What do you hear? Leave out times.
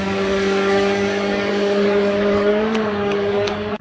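Rally car engine passing at speed on a gravel stage.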